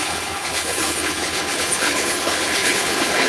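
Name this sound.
freight train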